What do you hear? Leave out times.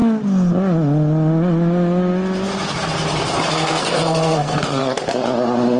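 Rally car engines revving hard at full throttle through gear changes as they pass at speed, the pitch climbing and dropping with each shift.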